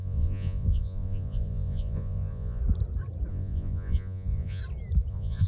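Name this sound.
birds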